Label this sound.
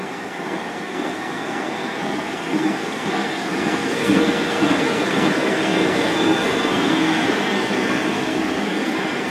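freight train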